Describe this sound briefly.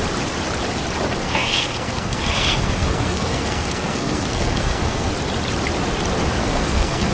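Steady heavy rain falling on jungle foliage.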